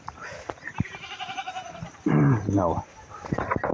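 Calves bawling: a faint, higher call about a second in, then a louder, wavering call a little after two seconds. A few sharp clicks follow near the end.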